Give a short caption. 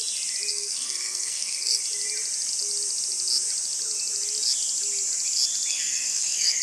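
Summer woodland ambience: a dense, shrill insect chorus drones steadily, stepping slightly in pitch a few times, while birds call over it with quick, repeated falling chirps.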